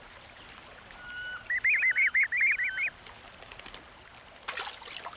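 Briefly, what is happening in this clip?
Wood ducklings peeping in quick runs of high calls.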